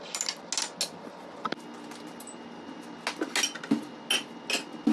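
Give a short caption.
Metal utensils clinking and tapping against a ceramic bowl and cookware at irregular intervals.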